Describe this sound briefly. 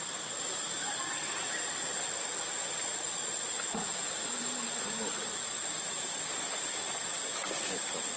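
Insects droning steadily in the forest: an unbroken high-pitched buzz over a hiss, with a few faint ticks along the way.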